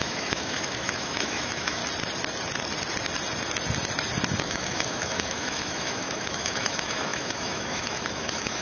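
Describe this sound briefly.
Stick-welding arc burning on a steel pipe joint.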